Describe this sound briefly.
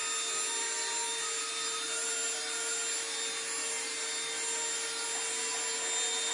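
Small electric drill with a diamond bit running steadily at one pitch, grinding a hole into a piece of sea glass.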